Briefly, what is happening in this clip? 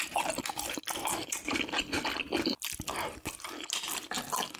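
Close-miked chewing of spicy stir-fried baby octopus and beef intestines, with many short wet mouth clicks.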